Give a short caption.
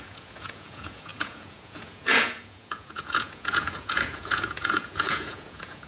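Small screwdriver tightening the terminal screw of a plastic-bodied two-pole isolator to clamp a wire.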